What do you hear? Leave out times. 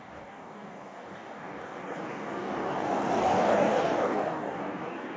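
A car driving past on a paved road.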